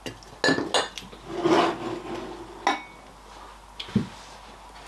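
Ceramic teapots and china knocking and clinking on a tabletop as a teapot is set down among others: three sharp clinks, a short scrape as it slides, and a soft knock near the end.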